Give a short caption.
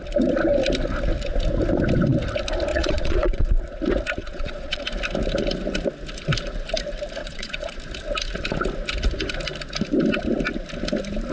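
Sea water rushing and gurgling against a camera held underwater while snorkeling, with a constant crackle of small clicks.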